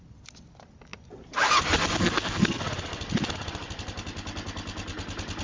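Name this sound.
motorcycle exhaust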